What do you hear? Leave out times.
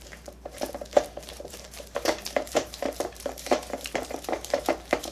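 Spatula stirring and working a stiff, sticky gum paste of egg white, powdered sweetener and cellulose gum in a stainless steel bowl.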